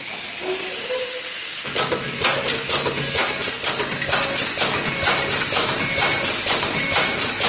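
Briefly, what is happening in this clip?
An automatic zipper slider mounting machine running its test cycle. A steady air hiss.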